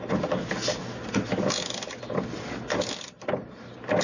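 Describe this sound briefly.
Hand ratchet clicking in short, irregular bursts as a subframe bolt is run in through its collar by hand, to be torqued afterwards.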